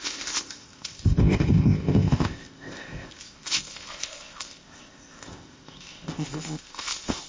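Knocks and thumps of a freshly landed pike being handled and unhooked in a canoe, with a burst of rapid knocking about a second in and scattered clicks after it.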